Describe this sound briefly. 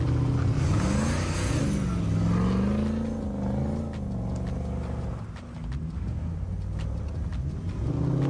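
Off-road Jeep engines running and revving.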